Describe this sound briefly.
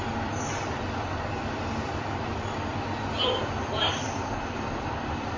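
Schindler 5000 machine-room-less passenger lift travelling down one floor at 1 m/s: a steady low hum and rumble of the moving car.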